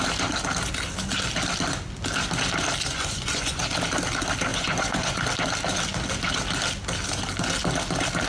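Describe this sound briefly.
Wire balloon whisk beating butter and icing sugar by hand in a glass bowl: rapid, even strokes with the wires ticking and scraping against the glass, broken by a few brief pauses. The butter is being creamed with the sugar until pale.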